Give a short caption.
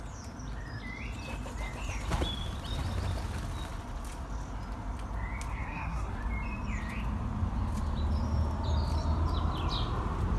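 Small garden birds chirping and calling on and off, with a few brief wing flaps as birds come and go at the feeder, over a steady low rumble.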